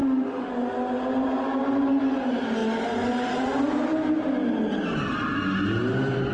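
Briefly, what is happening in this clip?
Audi R8 V10 Plus's 5.2-litre V10 engine held at high revs, the revs swinging up and down over and over, with tyres squealing as the car spins donuts.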